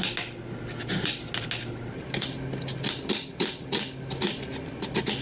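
Chef's knife slicing carrot and onion into strips on a plastic cutting board: a string of sharp knocks of the blade striking the board, coming faster in the second half.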